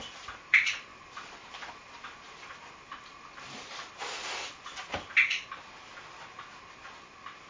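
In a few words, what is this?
dog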